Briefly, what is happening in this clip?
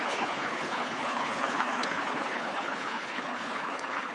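Street traffic noise.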